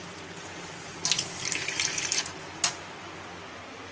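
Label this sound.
water tap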